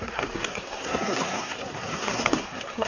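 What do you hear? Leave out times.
Kayak paddle strokes, with repeated irregular splashes as the blades dip into a shallow creek, over the rush of water running through a gravel riffle.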